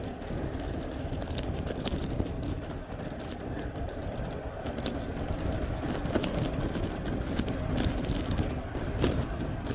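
Bicycle riding along a concrete road: steady wind noise on the microphone and tyre rumble, with frequent small irregular clicks and rattles from the bike.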